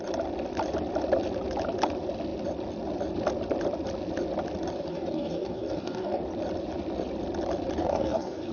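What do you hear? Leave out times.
Mountain bike rolling fast down a dirt road, heard from a camera mounted on the bike: a steady rumble of the tyres on the loose surface with constant rattling, and now and then a sharper knock over a bump.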